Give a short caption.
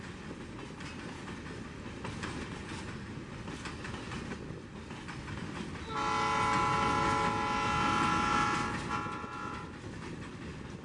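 EMD GR12 diesel locomotive passing close.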